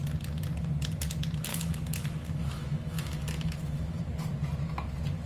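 Scattered light clicks and taps from handling in a kitchen, over a steady low hum.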